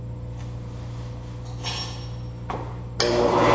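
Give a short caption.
A few light metal clicks from a drill chuck being fitted on a Shopsmith's headstock spindle, over a steady low hum.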